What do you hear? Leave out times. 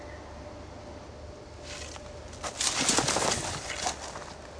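Rustling and scuffling in dry grass and leaf litter as a yellow-spotted monitor (Varanus panoptes) scrambles off and the camera is jerked about.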